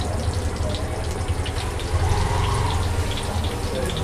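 Mustard seeds sizzling and popping in hot oil during tempering: irregular sharp pops over a steady frying hiss, with a low hum underneath.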